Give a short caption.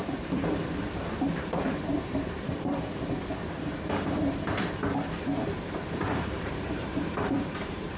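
Indesit IDC8T3 condenser tumble dryer running on high heat.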